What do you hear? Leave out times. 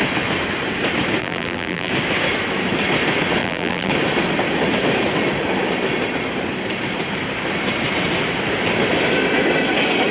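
Railroad cars rolling past close by, their wheels clicking over the rail joints.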